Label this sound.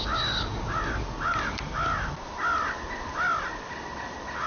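squirrel call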